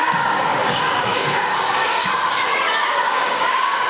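A basketball being dribbled on a hardwood court, a few separate bounces, over the steady murmur of voices from the crowd in a gymnasium.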